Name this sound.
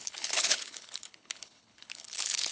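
card pack wrapper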